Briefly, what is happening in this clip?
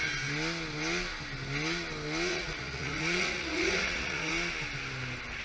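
Snowmobile engine being ridden through deep powder.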